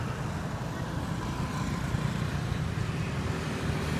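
Road traffic going by on a paved road: cars and motorbikes passing, heard as a steady low noise.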